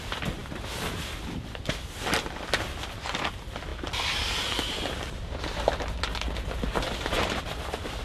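Rustling of a down sleeping bag's nylon fabric as it is pulled out and spread over a camp cot, with scattered small knocks and scuffs and a longer rustle about four seconds in.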